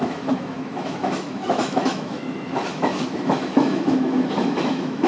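Class W3 diesel-hydraulic locomotive, built by Henschel, running slowly with its passenger coaches. A steady low engine hum lies under irregular clicks and knocks of wheels clattering over the rail joints.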